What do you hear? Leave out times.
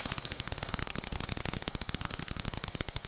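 Long-eared bat calls made audible as a dense run of rapid high clicks that thins out to spaced clicks.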